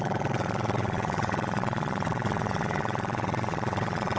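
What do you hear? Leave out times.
A small fishing boat's motor running steadily under way, a rapid even drone.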